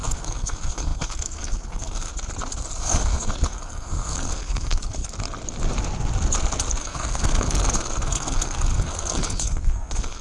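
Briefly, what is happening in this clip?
Downhill mountain bike descending a loose scree trail, heard from the rider's camera.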